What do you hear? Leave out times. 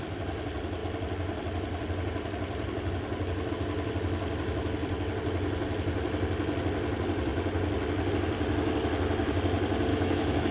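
Five EMD diesel-electric locomotives, B-class B74 leading four T-class units, working hard under load on a climb with a train of grain wagons. The engines drone steadily and grow louder as they approach.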